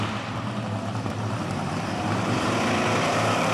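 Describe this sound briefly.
Engines of lifted mud-bogging trucks running hard at high revs as they drive through deep mud.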